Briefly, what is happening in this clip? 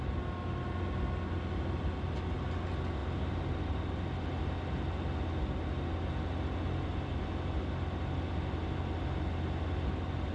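Oliver 77 tractor's six-cylinder engine running steadily as the tractor pulls a plow.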